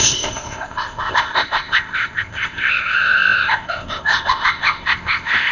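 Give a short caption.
A person laughing in short, high-pitched bursts.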